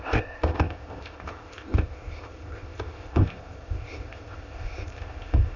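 Scattered knocks, clicks and rustles from a person's body movements while dancing close to the microphone, with a sharp knock right at the start and a few more over the next several seconds.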